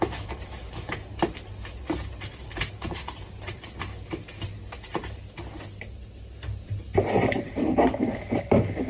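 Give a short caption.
Hot oil crackling and ticking irregularly as baduya (banana fritters) fry in a pan, with pan and utensil clatter.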